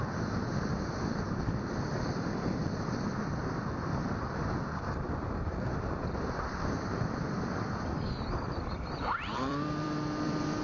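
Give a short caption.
Airflow rushing over the microphone of a camera riding on a Bixler 2 RC plane in flight.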